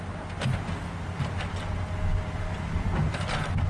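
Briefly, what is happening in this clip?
An engine running steadily with a low hum.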